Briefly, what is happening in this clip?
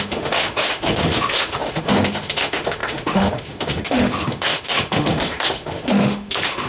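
Irregular light clicks and taps of hands working with lab equipment and plastic containers at a bench.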